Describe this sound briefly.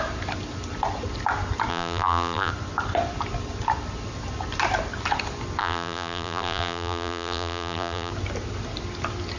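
Pit bull chewing a bone.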